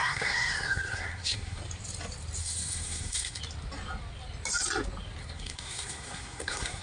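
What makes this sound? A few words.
sizzling batter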